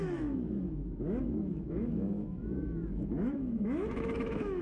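Superbike engines revving, the pitch repeatedly rising in quick blips and falling back, with several engines overlapping.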